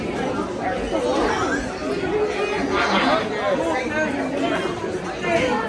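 Several people talking at once, overlapping chatter with no single clear voice.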